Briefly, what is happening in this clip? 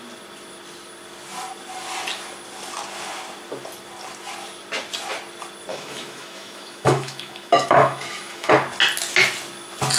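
Kitchen utensils and dishes clattering: a few soft scrapes.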